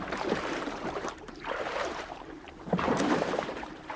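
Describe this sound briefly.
A canoe being worked through a shallow, reed-choked river: paddle and water sloshing, with grass and brush rustling against the hull.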